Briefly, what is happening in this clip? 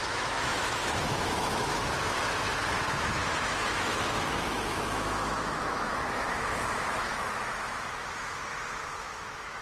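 A road vehicle passing.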